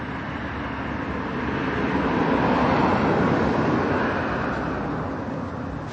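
A car passing by on the road: its tyre and engine noise swells to a peak about halfway through, then fades away.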